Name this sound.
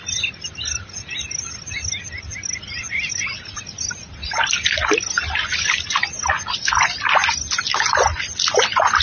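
wading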